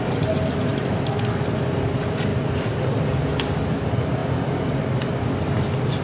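Enamelled copper coil wire rustling and ticking as it is pushed into the insulated slots of an electric motor stator: scattered short scratchy ticks over a steady low hum.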